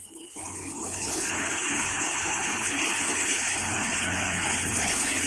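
Tractor-driven haramba thresher running on the Farmtrac 45's three-cylinder diesel: a steady low engine and drum drone with a loud rushing noise of straw and grain. The rushing jumps up suddenly about half a second in and then holds steady. The tractor is taking some load, with its RPM pulled down a little.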